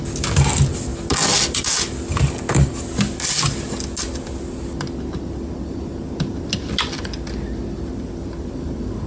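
Light clicks and taps from a gold-tone necklace chain and a gem tester's pen probe being handled on a tabletop. They come in a cluster over the first half, then one more click a little later.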